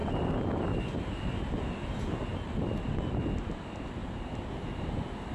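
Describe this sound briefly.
Door warning beeper of a Siemens S200 (LRV4) light-rail car sounding before departure.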